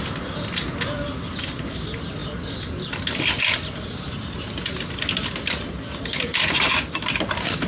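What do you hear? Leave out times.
Hand ratchet clicking in short runs with metal tools clinking, as the injector hold-down bolts are turned a little at a time. The clicks come irregularly.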